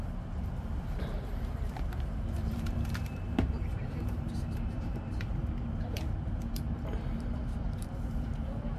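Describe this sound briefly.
Underfloor Cummins diesel engine of a Class 156 Super Sprinter idling while the unit stands at the platform, heard inside the passenger saloon as a steady low drone with a steady hum.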